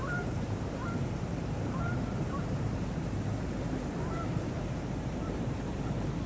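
Motor boat under way: a steady low engine drone mixed with water washing past the hull and wind on the microphone. A few faint short bird calls come through in the first half.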